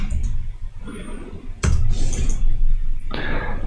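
Laptop keyboard keystrokes: two sharp clicks about a second and a half apart as the access key is entered at the terminal prompt, over a low room hum.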